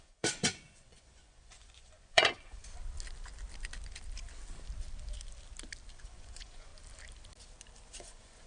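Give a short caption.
Food-preparation sounds: a knife cutting into a river eel on a covered table.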